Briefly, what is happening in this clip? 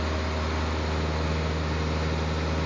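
Engine and propeller drone of a Cessna 152 in level flight, heard inside the cabin.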